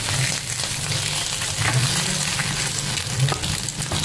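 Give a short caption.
Eggs sizzling in hot oil in a frying pan while a spatula chops and scrapes through them, making frequent short clicks and scrapes against the pan.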